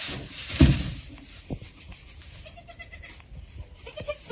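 Pygmy goats bleating faintly a few times, with one sudden dull thump about a second in that is the loudest sound.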